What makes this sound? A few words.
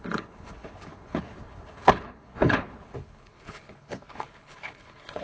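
car door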